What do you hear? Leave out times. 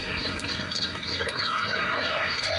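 A flock of rose-ringed parakeets.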